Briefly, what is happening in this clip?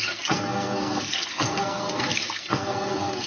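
Haier top-load washer agitating a towel load in its wash cycle.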